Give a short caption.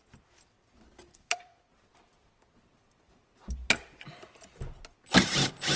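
Cordless impact driver backing out the bolts that hold the rear trim panel to a Jeep Wrangler JL's cargo deck.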